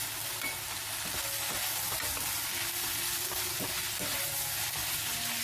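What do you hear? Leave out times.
Sliced eggplant, onion and chillies sizzling in a frying pan as a wooden spatula stirs them in the last minute of stir-frying, with a few sharp knocks of the spatula against the pan.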